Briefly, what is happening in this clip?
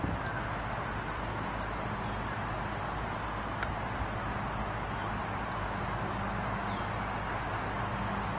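Outdoor ambience: a steady rushing noise and low hum.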